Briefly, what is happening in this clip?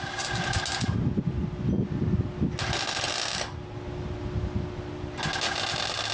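Arc welding on the car's engine-bay sheet metal, laid down as short welds.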